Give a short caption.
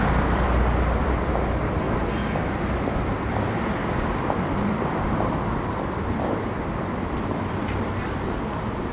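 Street traffic noise: a motor vehicle passes close.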